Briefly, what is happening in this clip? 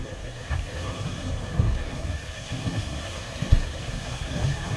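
Small fishing boat's engine running steadily.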